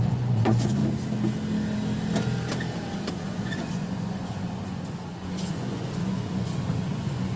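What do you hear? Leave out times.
A motor vehicle engine running steadily in the background as a low hum.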